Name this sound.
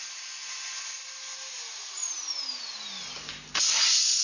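drill spindle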